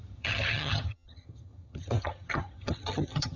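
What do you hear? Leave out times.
A few sharp knocks and a loud, brief noisy burst.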